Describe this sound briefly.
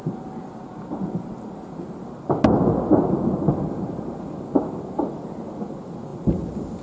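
Fireworks shells bursting overhead, their booms running together into a rolling rumble.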